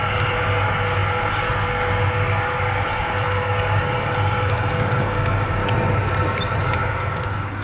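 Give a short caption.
H0-scale model train running slowly on track: a steady whir with a faint high hum from the motor and small clicks from the wheels on the rails.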